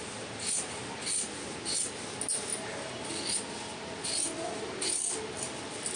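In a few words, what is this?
scissors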